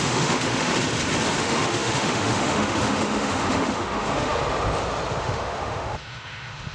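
Push-pull train passing, the Class 223 Eurorunner diesel-electric locomotive at its rear, wheels clattering over the rail joints as it goes by and draws away. About six seconds in the sound drops suddenly to a much quieter background.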